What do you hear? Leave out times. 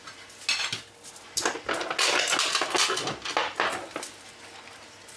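Metal twist-off lids set on and screwed down onto filled glass jars, in several bursts of clinking and scraping.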